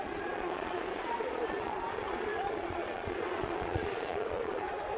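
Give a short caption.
Large arena crowd cheering and shouting steadily, many voices yelling over one another in a continuous din.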